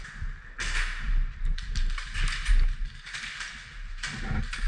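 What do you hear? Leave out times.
Airsoft rifles firing on full auto.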